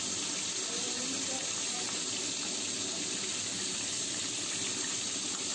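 Bhola fish fritters wrapped in bottle gourd leaves sizzling steadily as they deep-fry in hot oil.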